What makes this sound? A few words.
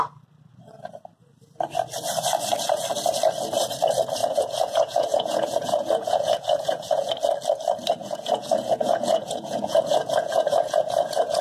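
hand churner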